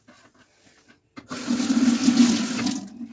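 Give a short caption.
Kitchen containers and canisters being picked up and set down on a granite countertop, a scattered string of clicks and knocks.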